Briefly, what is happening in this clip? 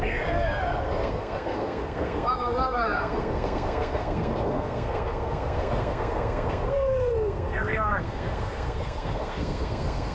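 Mumbai suburban local train running at speed, heard from its open doorway: a steady, loud rumble of wheels on rails mixed with rushing air.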